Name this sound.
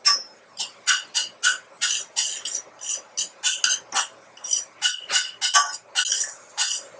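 spoon stirring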